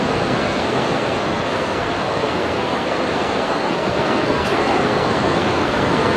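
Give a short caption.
A steady rushing noise of surf and wind.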